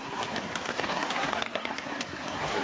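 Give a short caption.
Miniature ride-on train rolling along its track, the steel wheels and cars giving a steady rumble and clatter with many small clicks and knocks.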